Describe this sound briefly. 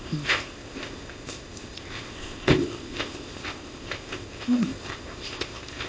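A person chewing a mouthful of Thai papaya salad, close to the microphone: soft wet mouth sounds and small clicks.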